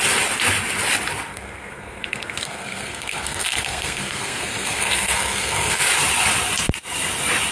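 Hot mustard oil crackling in a kadhai as dried red chillies and cumin seeds fry for a tadka, with scattered small pops. A single sharp click comes about seven seconds in.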